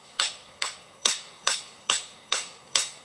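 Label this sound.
hammer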